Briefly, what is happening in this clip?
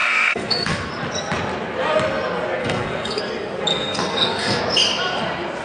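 Basketball game sounds in a large echoing gymnasium: a basketball dribbled and bouncing on the hardwood court, with players and spectators calling out.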